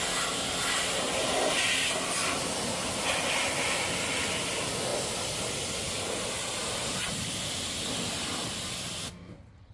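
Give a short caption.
High-pressure washer jet spraying water onto a motorcycle's engine and lower bodywork.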